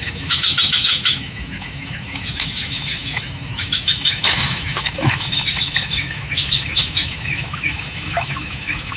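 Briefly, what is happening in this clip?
Waterside wildlife chorus: a steady high-pitched insect drone with repeated bursts of trilling calls from insects or frogs. Several short, sharp clicks stand out.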